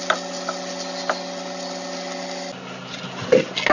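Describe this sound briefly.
Wooden spatula stirring and scraping fried rice around a nonstick frying pan.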